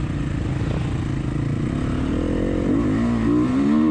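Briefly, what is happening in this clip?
Dirt bike engine, heard from on board, running hard on a dirt trail. Its revs climb and fall back again and again as the throttle opens and closes, with a few brief drops in between.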